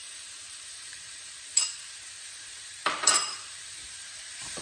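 Seared, spiced lamb pieces sizzling steadily in a frying pan, with a single sharp utensil knock about two seconds in and a short clatter of knocks a little after three seconds as ginger-garlic paste is added.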